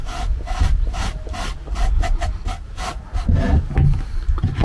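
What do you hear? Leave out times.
Fine wire wool loaded with wax rubbed over a carved wooden bracket in quick, irregular scratchy strokes, knocking back gilt colour and smoothing the wood. A few dull knocks come in between the strokes.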